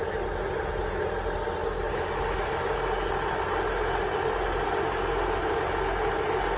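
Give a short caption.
Class 158 diesel multiple unit standing at the platform with its underfloor diesel engines idling: a steady low rumble and hum.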